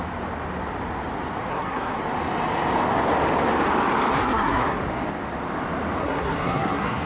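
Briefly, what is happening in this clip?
Road traffic: cars, vans and buses passing one after another.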